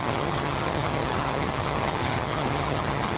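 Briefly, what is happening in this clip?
Tour boat underway: a steady low engine drone under a constant rush of water and wind.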